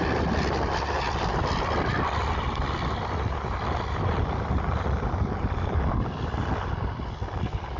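Piper L-4 Grasshopper's propeller engine at take-off power as the plane passes low overhead, its drone fading steadily as it climbs away.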